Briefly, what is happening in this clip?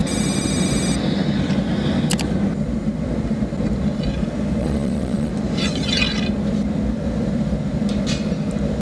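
Steady low roar of a gas-fired glassblowing furnace.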